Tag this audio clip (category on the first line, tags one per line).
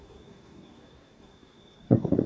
Soundscapes > Other
explosion
soundscape
fireworks